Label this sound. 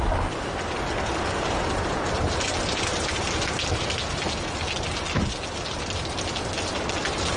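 noise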